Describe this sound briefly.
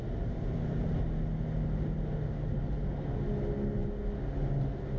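Car engine heard from inside the cabin, humming at a steady note.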